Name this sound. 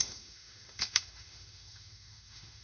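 baby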